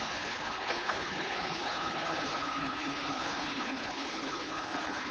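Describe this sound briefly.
Robot vacuum cleaner running: a steady motor and brush hum with a thin constant whine, and a few faint clicks.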